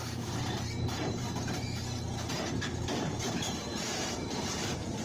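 Hitachi Zaxis 520 crawler excavator's diesel engine running under load as the machine tracks up onto a steel low-bed trailer, with a steady low engine note and repeated clanks from the steel tracks on the deck.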